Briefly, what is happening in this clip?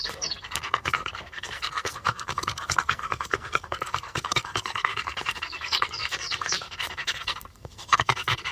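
Dog panting rapidly while it gnaws on food held in a hand, with many sharp chewing clicks.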